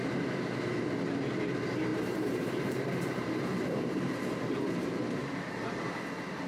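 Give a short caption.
Kintetsu 1026 series electric train with Hitachi GTO-VVVF traction equipment running between stations, heard from inside the car: a steady rumble of wheels on rail with some rail-joint clatter and a few steady high tones over it.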